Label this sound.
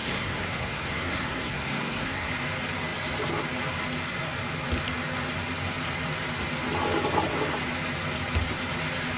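water tap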